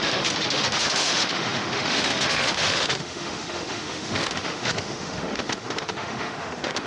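Wind buffeting the microphone on a moving motorcycle, over the motorcycle's engine running. The wind rush drops noticeably about three seconds in.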